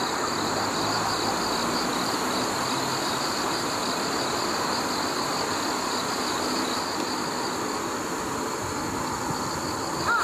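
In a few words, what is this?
crow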